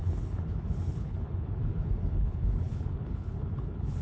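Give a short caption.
Sounder commuter train approaching slowly with a steady low rumble.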